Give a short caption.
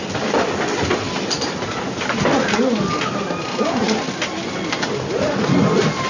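Classroom handling noise: notebooks and papers being moved, with scattered sharp knocks and clicks from desks.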